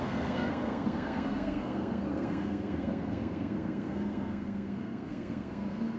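Steady mechanical rumble with a low hum.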